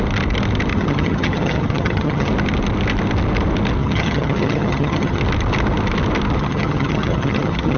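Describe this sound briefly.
Bajaj Pulsar NS200's single-cylinder engine running steadily at cruising speed under loud, steady wind rush on the microphone, on a rain-wet road.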